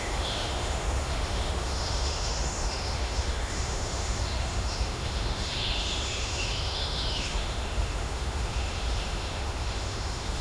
Soundscapes > Nature
A recording from a recent visit to Macclesfield Forest. Morning time.